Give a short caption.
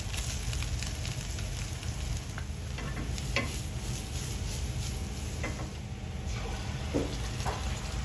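Food sizzling as it fries, with occasional short clicks of utensils over a steady low hum.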